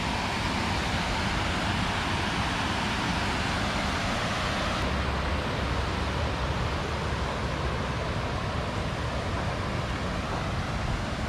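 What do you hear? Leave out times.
Steady rushing of river water pouring over a low dam, an even wash of noise with no break.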